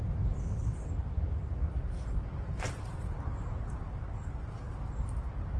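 Aldabra giant tortoises eating grass and leaves: small scattered bites and tearing. One sharp click about two and a half seconds in is the loudest sound.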